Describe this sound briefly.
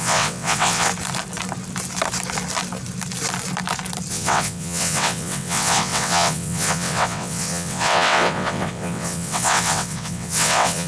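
Hands crushing and crumbling soft chunks of dry red dirt in a plastic bucket: irregular gritty crunches and crackles as the clumps break apart and the powder trickles down.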